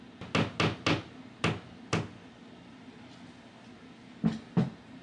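Sharp knocks of something hard: five in quick, uneven succession, then two more near the end.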